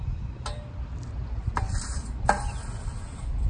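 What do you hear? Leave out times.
A 36-inch landscape rake scraping and clinking in separate short strokes, some with a brief metallic ring, as it is worked over top-dressing on the turf and knocks against the ground.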